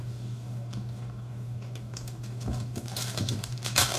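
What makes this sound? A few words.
card pack wrapper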